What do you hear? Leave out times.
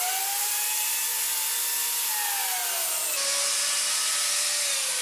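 Lamello biscuit joiner running and plunging its blade into the mitered wooden frame to cut biscuit slots, its motor whine rising and falling over and over.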